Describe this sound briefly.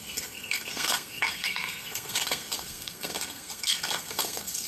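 Birds chirping and a steady high insect drone.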